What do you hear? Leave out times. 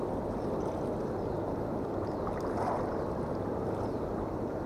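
Steady rushing noise of water washing against shore rocks, with wind on the microphone.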